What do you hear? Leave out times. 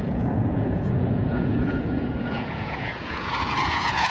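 Blue Angels F/A-18 fighter jets flying past overhead, their jet engines loud.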